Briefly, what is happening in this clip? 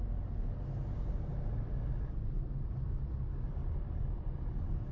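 Steady low road and engine rumble of a moving car, heard from inside the cabin.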